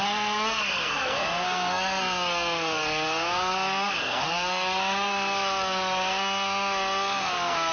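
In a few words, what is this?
chainsaw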